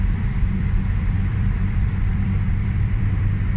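Steady low rumble of engine and tyre noise heard from inside a moving car's cabin as it drives through a long road tunnel.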